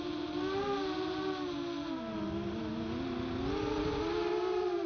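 FPV drone's electric motors whining, several close pitches beating against each other. The pitch sags as the motors slow about halfway through, then climbs again as they speed up.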